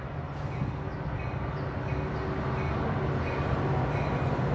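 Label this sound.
commuter train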